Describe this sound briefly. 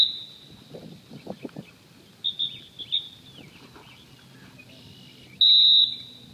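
Dog-training whistle blown to a retriever.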